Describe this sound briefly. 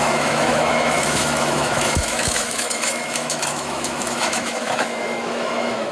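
Royal Commercial 18-inch upright vacuum cleaner running steadily on carpet.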